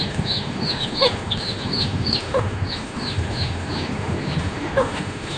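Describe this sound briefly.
A clutch of baby chicks peeping almost without pause, in quick, high, falling chirps, while their mother hen clucks softly and steadily beneath them.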